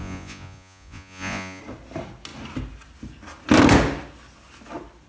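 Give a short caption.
A dishwasher counterweight block being slid back into place in the machine's frame: light scrapes and knocks.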